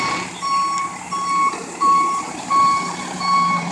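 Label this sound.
truck backup alarm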